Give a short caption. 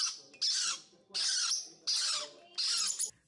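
Parrotlets squawking.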